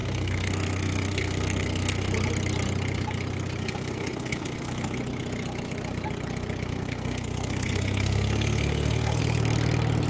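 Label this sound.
tractor engine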